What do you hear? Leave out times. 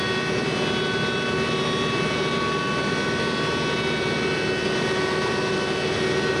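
Caterpillar TH355 telehandler's diesel engine running steadily with a whine.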